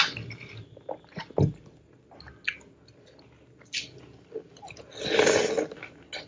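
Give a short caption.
A person chewing and crunching food in irregular bursts with quiet pauses between.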